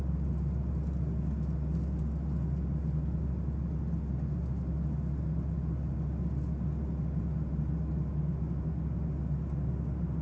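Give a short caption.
Airliner cabin noise in flight: the jet engines and the airflow past the fuselage make a steady low drone, with no change throughout.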